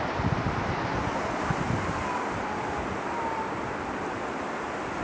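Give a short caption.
A fast-flowing river rushing over rocks, a steady roar of water, with wind buffeting the microphone in gusts.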